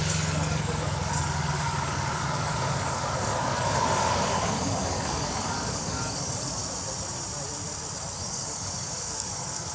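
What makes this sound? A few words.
vehicle engine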